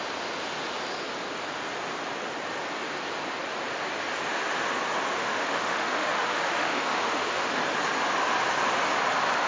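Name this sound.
jet airliner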